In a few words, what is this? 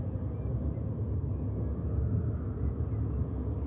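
rumble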